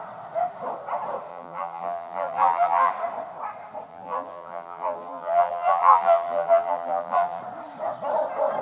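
A pack of hunting dogs barking and yelping on a wild boar chase: many overlapping yelps in a continuous chorus, swelling about a third of the way in and again past the middle.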